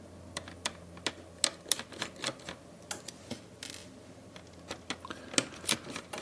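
Irregular small clicks and taps of a precision screwdriver working the tiny screws that hold a tablet's camera assembly, with a brief scrape about three and a half seconds in.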